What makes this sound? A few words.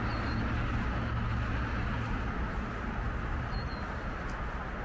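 road traffic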